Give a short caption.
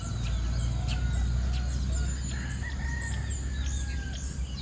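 Birds chirping and calling at dawn.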